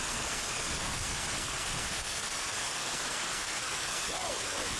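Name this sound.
hail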